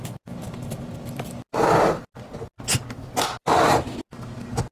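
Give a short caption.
Food being set by hand into clear plastic fridge bins and a glass storage container: a string of light knocks and clicks with short plastic rustles in between, and a faint steady low hum underneath.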